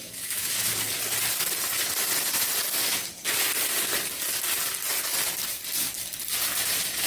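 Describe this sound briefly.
Clear plastic bag crinkling and rustling as an air rifle is pulled out of its wrapping.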